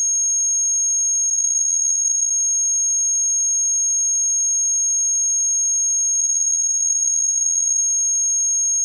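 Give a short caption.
A pure 6513 Hz sine-wave test tone, a single high-pitched steady whistle held at constant level.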